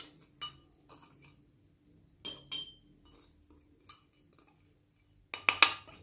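Metal spoon clinking and scraping against a ceramic bowl and the rim of a small glass jar as powder is scraped into the jar: scattered light clinks with a brief ring, then a quick run of louder knocks near the end.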